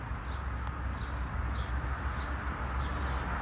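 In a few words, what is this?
bird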